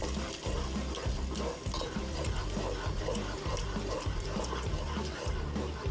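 A spatula stirring a wet mixture in a frying pan, scraping and ticking against the pan over a steady sizzle, with a low steady hum underneath.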